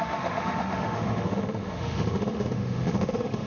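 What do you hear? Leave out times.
Car engines at a drag race, revving and accelerating with their pitch rising and falling.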